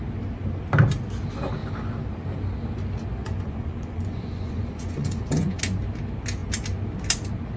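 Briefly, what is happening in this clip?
Small clicks and clinks of hardware being handled on a metal access-point mount as nuts are fitted by hand onto its studs.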